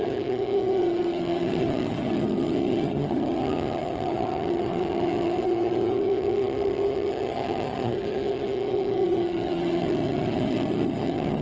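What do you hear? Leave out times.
Limited Late Model race car's V8 engine heard from inside the cockpit at racing speed.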